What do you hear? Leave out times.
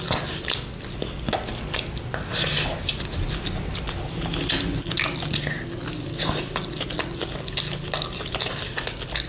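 Close-miked eating: irregular chewing and biting with sharp wet mouth clicks and now and then a louder crunch.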